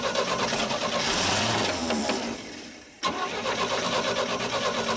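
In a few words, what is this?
starter motor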